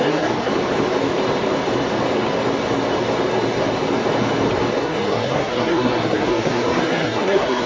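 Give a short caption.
Tobu 5700 series electric train with nose-suspended traction motors running at a steady speed, its motor and gear hum mixed with the rumble of wheels on rail.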